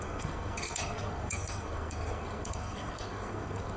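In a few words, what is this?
spoon and plate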